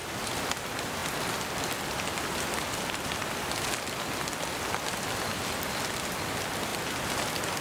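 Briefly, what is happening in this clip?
Steady rain falling, a dense even hiss flecked with many small drop taps.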